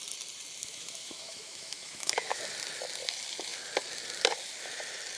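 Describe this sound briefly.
Mushrooms frying in hot oil with onion and tomato in a pan over a wood fire.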